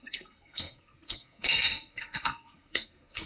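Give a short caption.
Wooden chopsticks and a small glass jar clicking and tapping against each other: about a dozen short, sharp, irregular clicks.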